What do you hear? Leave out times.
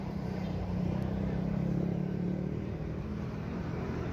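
Intercity bus's diesel engine running close by as the bus moves slowly past and pulls away.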